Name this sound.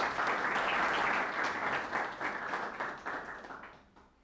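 audience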